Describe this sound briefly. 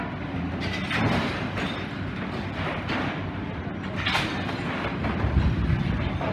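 Demolition excavator's diesel engine running steadily under load, with metal and rubble scraping and crashing several times over it.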